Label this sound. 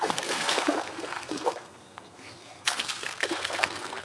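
fish splashing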